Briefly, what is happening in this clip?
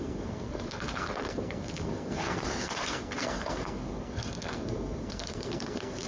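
Plastic packaging crinkling and rustling as small parts are handled, in irregular bursts of crackle and small clicks.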